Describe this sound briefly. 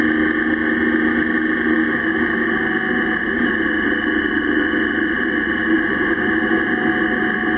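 Motorcycle engine running steadily at road speed, mixed with wind and tyre noise picked up by a bike-mounted camera.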